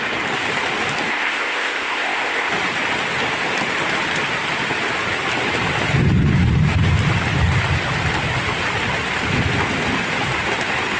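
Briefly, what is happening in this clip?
Heavy rain falling in a steady downpour.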